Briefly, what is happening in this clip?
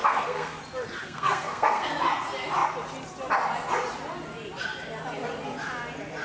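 Dog barking and yipping in repeated short bursts, over people talking and a steady low hum.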